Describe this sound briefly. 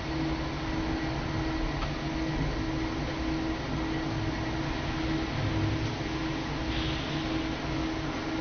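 CNC lathe turning a hardened C40 steel flange.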